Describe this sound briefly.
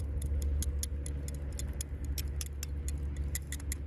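A metal spoon clicking and scraping against the inside of a glass jar as relish is scooped out and spooned onto sliced beef: a quick, irregular run of small clinks. A steady low rumble runs underneath.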